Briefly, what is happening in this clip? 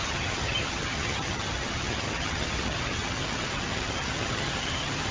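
Forest ambience: a steady, even rushing noise.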